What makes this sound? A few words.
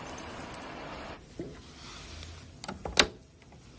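crash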